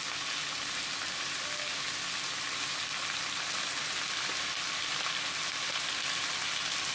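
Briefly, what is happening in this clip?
Chicken and soaked sea cucumber pieces sizzling in hot oil in a nonstick wok while being stirred with a slotted spatula: a steady frying hiss.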